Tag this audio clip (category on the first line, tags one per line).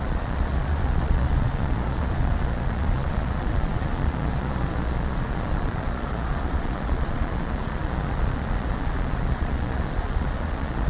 Soundscapes > Nature
artistic-intervention
Dendrophone
raspberry-pi
data-to-sound
sound-installation
phenological-recording
alice-holt-forest
field-recording
modified-soundscape
weather-data
natural-soundscape